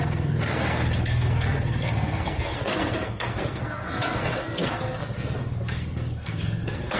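A machine running with a steady low hum that starts suddenly less than half a second in, with a few sharp knocks over it, the loudest about two and a half seconds in.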